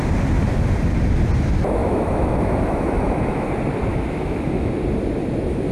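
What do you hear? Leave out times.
Heavy surf breaking and washing up the beach in a steady wash of noise, with wind buffeting the microphone.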